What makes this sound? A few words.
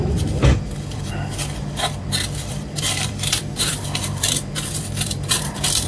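sieve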